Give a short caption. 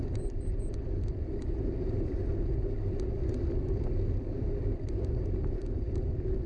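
Mountain bike ridden at speed: steady rumble of tyres and wind on the microphone, with a few sharp clicks and rattles from the bike.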